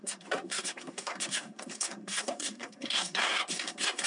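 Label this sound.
shovel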